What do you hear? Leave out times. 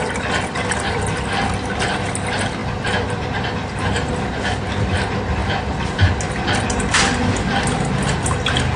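Horsegram cooking water being poured and strained into a steel pot of tamarind water, trickling and splashing steadily.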